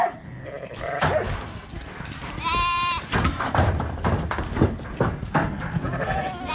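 Lambs bleating as they are pushed up a corrugated-iron race: two long, wavering bleats, one about two and a half seconds in and one near the end, over a run of short knocks and clatter from the race.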